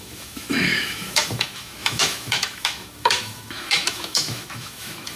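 Acoustic guitar being handled while a player settles in: a short rustle, then about ten sharp clicks and taps on the guitar and its strings, with no notes played.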